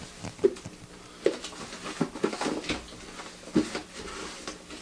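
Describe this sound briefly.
Paper towel rubbing and wiping inside the plastic housing of a drip coffee maker, with irregular rustling scrubbing strokes and small knocks, as it wipes up cooked-on coffee residue.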